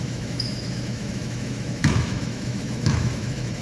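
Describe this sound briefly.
Basketball bouncing on a hardwood gym floor: three separate bounces, echoing in the large hall, over a steady low hum.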